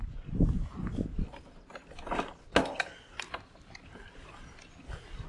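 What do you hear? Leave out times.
A cyclist breathing hard while pedalling up a long, tough climb, with wind rushing over the camera microphone.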